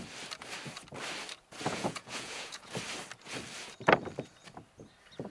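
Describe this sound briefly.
Long-handled brush spreading roofing tar over a trailer roof.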